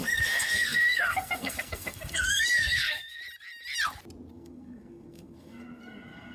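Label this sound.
laughter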